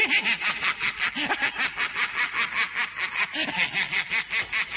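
A man's voice laughing gleefully over found treasure, a long unbroken run of quick breathy laughs, about six a second, that breaks off near the end.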